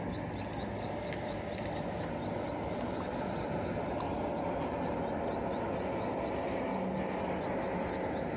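A bird calling over and over with short, high, downward-sliding chirps, about three a second, growing louder past the middle, over a steady low outdoor rumble.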